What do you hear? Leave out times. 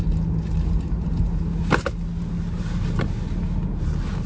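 Steady low rumble of a car's running engine heard inside the cabin, with a few sharp clicks and rustles as things are rummaged for and handled.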